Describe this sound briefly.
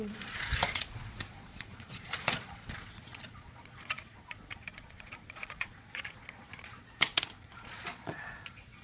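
Scattered sharp taps and knocks at irregular intervals, a handful louder than the rest.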